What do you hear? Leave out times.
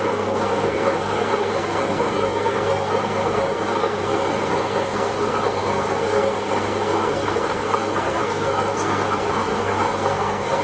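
Tabletop wet grinder running steadily, its drum turning under the rollers as it grinds soaked urad dal into idli batter, with a constant motor hum.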